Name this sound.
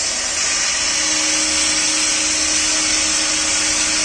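electric motor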